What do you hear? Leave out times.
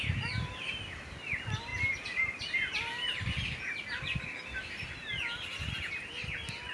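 A dense chorus of many songbirds chirping and twittering continuously, with a few longer, lower whistles mixed in.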